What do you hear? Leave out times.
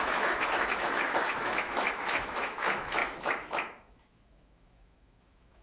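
Audience applauding.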